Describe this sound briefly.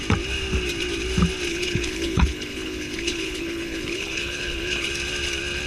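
Dirt bike engine running on a rough trail, its revs rising and falling constantly as the throttle is worked.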